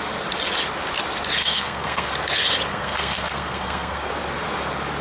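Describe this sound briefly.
Floating fly line being stripped in by hand through the rod guides.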